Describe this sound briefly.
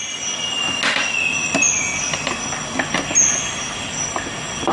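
Sharp clicks at uneven intervals, about eight in all, mixed with high squeals that slide downward in pitch.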